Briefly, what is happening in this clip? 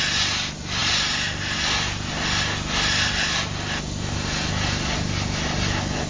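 Airbrush spraying paint.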